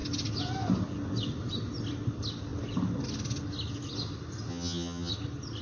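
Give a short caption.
Birds chirping.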